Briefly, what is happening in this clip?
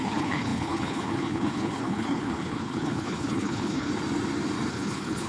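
Rice combine harvesters (WD105 Pro and 115 Pro) running steadily while cutting and threshing rice: a dense, even engine-and-machinery drone with no change in pace.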